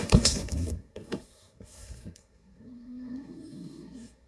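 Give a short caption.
Slime being kneaded and squeezed by hand.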